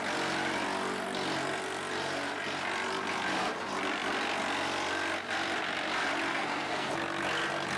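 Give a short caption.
Teknamotor Skorpion 500EB stationary drum wood chipper running under load, its knife drum chipping sawmill slab edgings fed in on the infeed conveyor.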